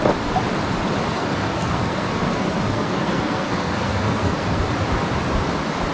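Steady rush of a small mountain creek running over rocks, a constant even hiss of water.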